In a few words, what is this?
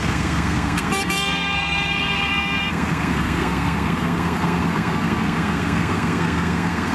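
vehicle horn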